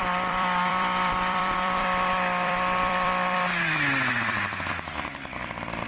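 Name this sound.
brush cutter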